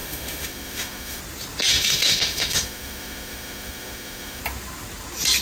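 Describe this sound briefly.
Slime being mixed by hand, giving faint clicks.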